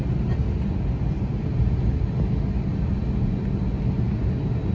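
Steady low rumble inside the cabin of an Airbus A321neo taxiing, its engines running at taxi power.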